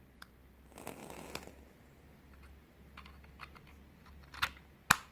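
Hands handling a vape box mod with a rebuildable dripping atomizer on top: a brief rustle and scrape about half a second in, a few light clicks, then two sharp clicks near the end, the second the loudest.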